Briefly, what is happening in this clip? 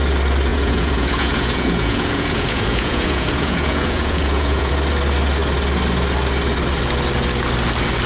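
Heavy truck's diesel engine idling steadily, with a deep drone.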